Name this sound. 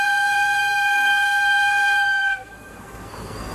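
diesel locomotive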